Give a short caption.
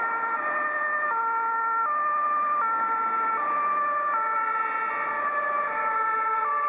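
Two-tone sirens of several German fire engines sounding at once and out of step, each stepping back and forth between a high and a low tone, over the noise of traffic and the trucks' engines as the convoy approaches.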